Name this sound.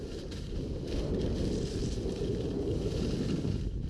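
wind noise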